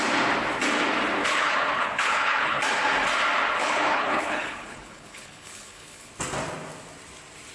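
Sheet-steel concrete-mixer drum clanking and scraping against its steel frame as it is manhandled into place; the loud clatter dies down after about four and a half seconds, and a single knock comes about six and a half seconds in.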